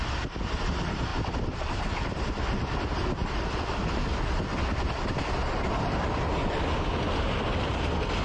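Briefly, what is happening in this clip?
Passenger train running on the track: a steady, loud rumble with the wheels clattering over rail joints.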